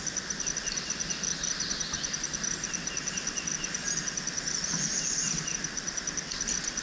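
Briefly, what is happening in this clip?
A steady high-pitched insect trill, with several bouts of rapid, louder bird trills rising over it and fading away.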